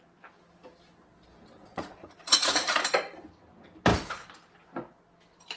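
A spoon clinking against a glass jar as it stirs wet sprouting seeds in water. There are a few separate knocks and a brief cluster of clinks, then a quick run of clinks, about six a second, near the end.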